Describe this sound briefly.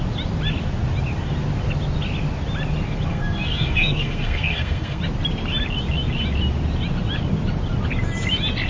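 Small birds chirping on and off over a steady low hum of background noise.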